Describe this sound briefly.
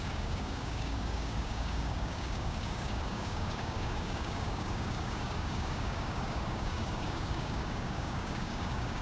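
Running water of a tiered fountain: a steady splashing wash as water spills from the upper bowl into the basin, with a low rumble underneath.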